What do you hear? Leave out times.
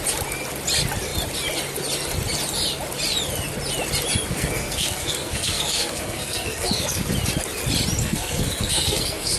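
Shallow river water running over a rocky bed, with many small birds chirping throughout.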